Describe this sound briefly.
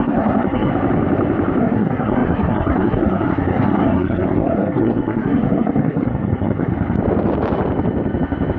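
CH-47 Chinook tandem-rotor helicopter flying overhead with a slung water bucket, its rotors giving a steady rapid beating.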